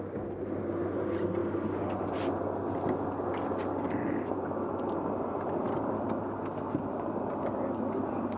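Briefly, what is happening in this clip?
Boat's outboard motor running steadily under way.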